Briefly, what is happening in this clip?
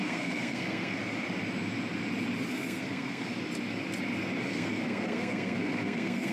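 Automatic car wash running, heard from inside the car: a steady rumble of machinery and water with a constant high whine. It swells louder a few times, with scattered light ticks on top.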